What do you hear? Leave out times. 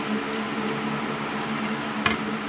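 A steady low hum.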